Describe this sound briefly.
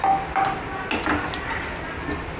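Wooden spatula knocking and scraping against a pan while stirring gravy: a few sharp, irregular clacks.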